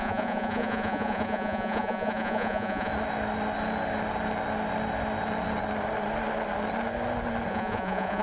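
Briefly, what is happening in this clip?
Homemade quadcopter's electric motors and propellers whining steadily, heard from on board the craft.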